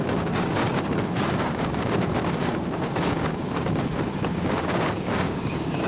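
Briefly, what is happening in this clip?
Robinson R66 turbine helicopter running on the ground with its rotor turning, a steady whine.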